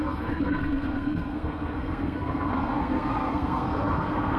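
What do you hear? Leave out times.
Busy city street traffic heard from a bicycle: vehicle engines running and passing.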